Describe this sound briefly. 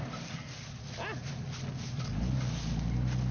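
Jeep Wrangler YJ rock crawler's engine working under load as it climbs a steep dirt slope, with a steady low drone.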